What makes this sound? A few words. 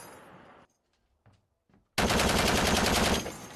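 machine gun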